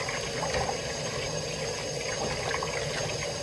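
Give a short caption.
Kitchen tap running steadily while raw chicken pieces are washed under it, with a few sharp knocks of things being set down.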